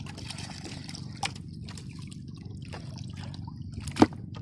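Water sloshing and trickling around a small wooden outrigger boat, with dripping and a few sharp knocks. The loudest knock comes about four seconds in.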